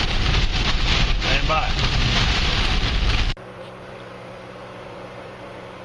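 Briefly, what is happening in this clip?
Heavy rain pelting a car's windshield and roof, heard from inside the moving car along with low road rumble.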